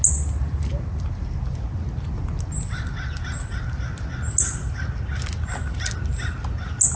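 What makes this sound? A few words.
bird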